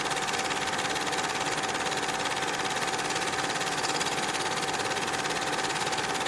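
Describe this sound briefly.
A cine film projector running: a steady mechanical whirr and clatter with a constant hum, unchanging throughout.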